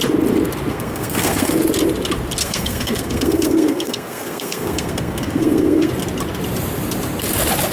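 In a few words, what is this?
pigeon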